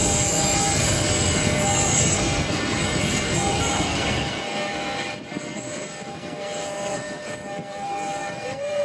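Passenger train carriages rumbling past over the rails, loud and deep at first, then quieter from about four and a half seconds in. Thin steady high tones come and go above the rumble.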